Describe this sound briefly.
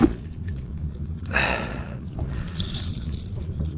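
Small clicks and rustles as a landing net is handled and a topwater popper lure is picked free of its mesh, with water moving against a kayak hull.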